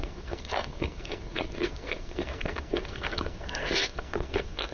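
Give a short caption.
Close-up chewing and mouth sounds of a person eating sukiyaki: soft wet clicks and crunches at an irregular pace.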